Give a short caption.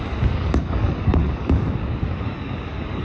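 Aerial fireworks shells bursting in a series of sharp bangs.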